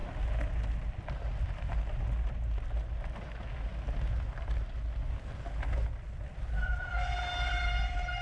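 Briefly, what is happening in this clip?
Mountain bike rolling fast over a sandy forest trail, with heavy wind rumble on the microphone and scattered clicks and knocks from the tyres and frame.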